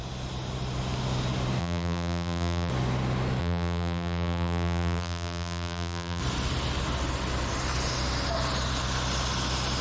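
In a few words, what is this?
machinery engine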